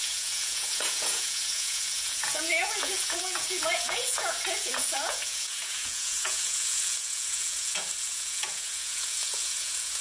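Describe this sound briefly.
Chopped onion and green bell pepper sizzling in hot fat in a braiser.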